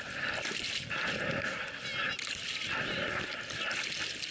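A group of people's voices, calling out and talking over one another, with scattered short sharp noises in among them.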